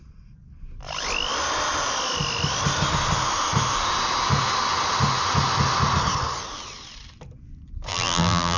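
Corded 300 W Raider RD-CDD03 electric drill-driver driving a wood screw through a metal angle bracket into timber. Its motor whine rises about a second in, runs steadily for about five seconds, and winds down. A second short burst comes near the end.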